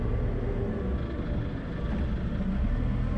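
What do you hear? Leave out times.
JCB 531-70 telehandler's diesel engine running, heard from inside the cab, with the revs rising and falling as it drives.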